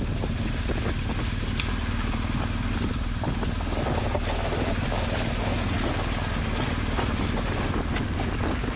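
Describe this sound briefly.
Large twin-cylinder adventure motorcycle running at low revs as it rolls down a loose rocky gravel track, heard from on the bike. Its tyres crunch over the stones with frequent small knocks and rattles.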